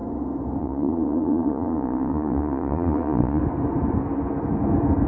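Large hanging gong played continuously with a ball-headed mallet, giving one unbroken, shimmering wash of tones with a strong low hum, slowly growing brighter as it builds.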